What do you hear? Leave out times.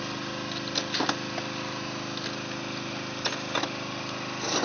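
A steady engine-like drone.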